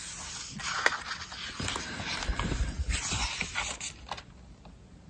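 Pages of a hardback book with thick, slightly glossy paper being turned by hand: a faint papery rustle and scrape with a few small clicks, stopping a little past four seconds in.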